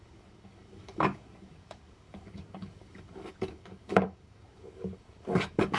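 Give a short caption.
Irregular clicks and knocks of a hollow plastic Easter egg being pawed by a cat, tapping against wooden furniture and a cardboard box.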